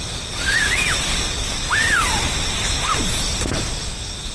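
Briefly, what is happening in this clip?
A nylon dome tent's door zipper being pulled open, with rustling tent fabric and steps on grass, over a steady high chorus of night insects.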